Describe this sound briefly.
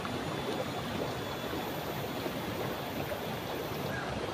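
Shallow river stream flowing steadily over rocks, a continuous, even rush of moving water.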